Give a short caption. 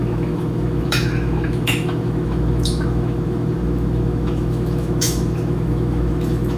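A metal spoon clinking and scraping against a glass plate in short, scattered clicks, about eight of them, over a steady low hum.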